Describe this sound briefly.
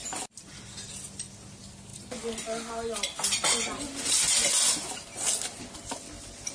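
Knives and forks clinking and scraping on ceramic plates as several children eat.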